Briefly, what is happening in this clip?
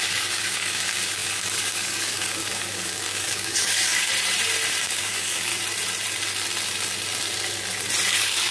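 Green leaf-paste fritters (gandhal pata bora) sizzling in hot oil in an aluminium kadai.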